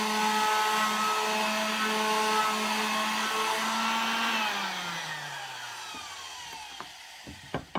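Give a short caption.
Electric square-pad palm sander running steadily against a wooden canvas frame.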